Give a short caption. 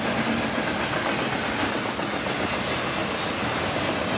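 Double-stack intermodal container train rolling past on its well cars: a steady, dense rumble and clatter of steel wheels on the rails. Brief high-pitched wheel squeals come as the train rounds the curve.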